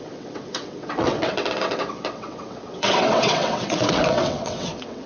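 A metal springform pan is slid into an oven and set on the metal oven rack: two stretches of scraping and rattling, the second louder and ending in a sharp clunk about three and a half seconds in.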